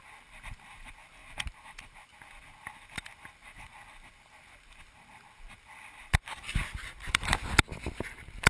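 Footsteps and rustling in dry leaf litter on a forest trail, with light scattered clicks. About two-thirds of the way in comes a cluster of sharp knocks and scrapes as the camera is handled.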